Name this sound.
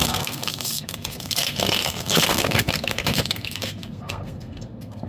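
card pack wrapper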